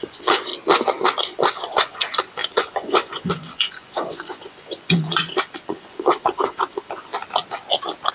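Close-miked chewing and wet mouth sounds of a woman eating by hand: irregular smacks and small crunches picked up by a clip-on wireless lavalier mic. A faint steady high-pitched whine runs underneath, with two short low hums in the middle.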